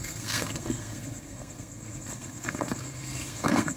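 Handling noises as a motorcycle carburetor is moved about on a table: light scrapes and small clicks, then a single sharp knock near the end.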